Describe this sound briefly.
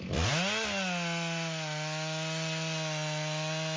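Stihl MS 661 two-stroke chainsaw cutting through a log under load.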